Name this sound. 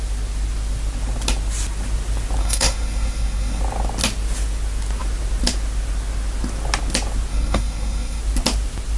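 hobby knife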